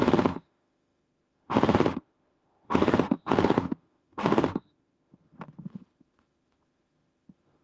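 Airsoft rifle firing five short full-auto bursts of about half a second each, the third and fourth almost back to back. They are followed by faint clicks and rustling.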